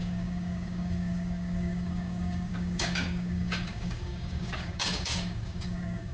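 Steady low electrical hum with a few sharp metallic clicks and knocks as a freshly powder-coated thin steel part is handled on a steel table rack. The loudest are two sharp knocks in quick succession a little after four and a half seconds in.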